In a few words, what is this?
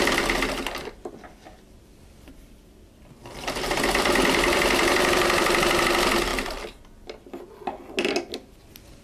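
sewing machine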